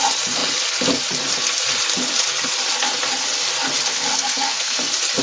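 Chopped onions and coarsely pounded ginger, garlic and green-chilli masala sizzling in hot oil in a non-stick kadhai, with a steady hiss. A spatula stirs them in repeated, uneven scraping strokes against the pan.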